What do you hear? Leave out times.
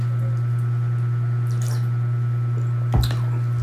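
Close-up hand-eating sounds: fingers squishing through wet kinilaw and rice, with chewing, lip smacks and small clicks, over a steady low hum.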